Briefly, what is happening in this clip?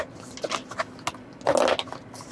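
Rustling and clicking of handling as small items are taken out of a quilted leather handbag and set down on a desk: many scattered light clicks and short rustles, with a few louder taps and scrapes.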